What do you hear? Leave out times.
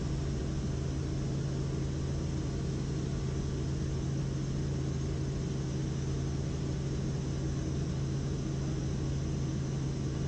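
Helicopter in flight: its engine and rotor running steadily, a constant loud low hum that does not change in pitch or level.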